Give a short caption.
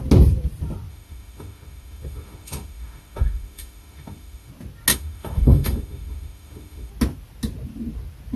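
Scattered clicks and a few dull thumps from a razor blade and hands working along the top of a VW Bus windshield's rubber seal, cutting it free of the glass.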